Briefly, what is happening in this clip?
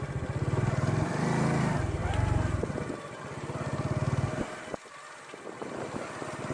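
Small motorcycle engine running as the bike rides along.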